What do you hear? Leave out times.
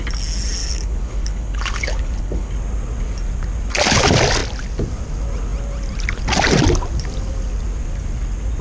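A hooked bass thrashing and splashing at the water's surface beside a kayak while it is played in: several separate splashes.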